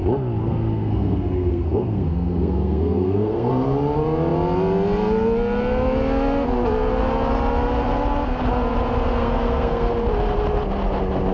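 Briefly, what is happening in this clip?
Motorcycle engines riding in traffic.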